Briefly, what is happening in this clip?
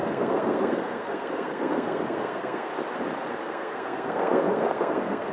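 Surf breaking on a sandy beach.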